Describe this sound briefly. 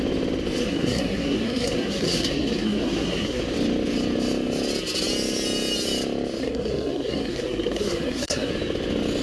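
Motocross bike engine running close up as it is ridden on a dirt track.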